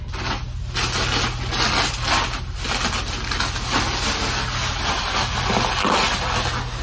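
Plastic candy packaging rustling and crinkling as it is handled and set down, with irregular crackles and one louder, sharper sound about five and a half seconds in.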